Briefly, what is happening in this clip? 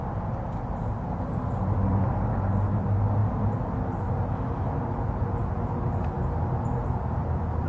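Outdoor woodland ambience.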